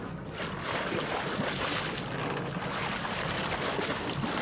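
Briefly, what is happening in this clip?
Fishing boat's engine running with sea noise around the hull and wind buffeting the microphone in uneven gusts.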